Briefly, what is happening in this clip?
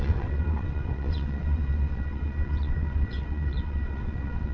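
Freight train cars rolling slowly past: a steady low rumble with scattered wheel clicks and short squeaks, and a few steady high-pitched tones held throughout.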